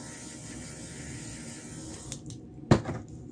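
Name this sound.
airbrush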